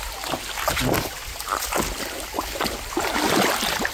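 Shallow stream water sloshing and trickling, with many short, irregular splashes.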